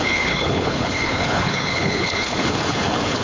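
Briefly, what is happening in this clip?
Loud, steady background din of a busy market food stall, with a high squealing tone that comes and goes.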